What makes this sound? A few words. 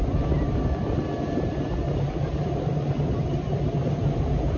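motorboat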